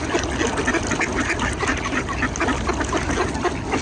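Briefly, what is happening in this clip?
A large flock of ducks quacking together, many overlapping calls forming a continuous chorus.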